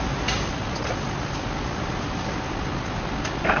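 Metal tongs clicking a few times against the chargrill and tray as chicken pieces are lifted off, over a steady hiss from the lit chargrill.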